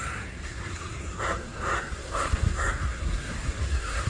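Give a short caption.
Crows cawing, many short calls overlapping and repeating throughout.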